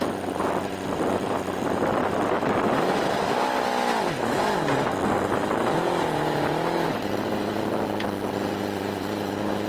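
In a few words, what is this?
van engine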